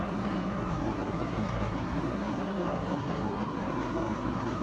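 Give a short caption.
JCB backhoe loader's diesel engine running steadily as the machine pushes its front bucket through brush and saplings.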